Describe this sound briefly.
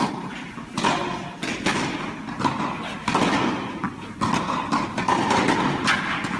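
Tennis balls struck by rackets and bouncing on the court in a large indoor tennis hall.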